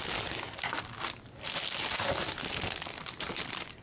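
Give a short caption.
Clear plastic bags wrapping model-kit parts sprues crinkling in irregular bursts as they are lifted out of the box and handled, with a few sharp clicks between them.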